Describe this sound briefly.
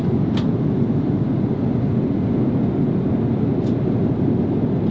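Steady cabin noise of an Airbus A330-900neo in cruise flight: a constant low rush of airflow and engine noise.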